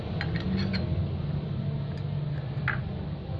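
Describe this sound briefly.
Metal spoon and fork clinking and scraping on a glass plate while cutting into a pancake: a scattering of light clicks.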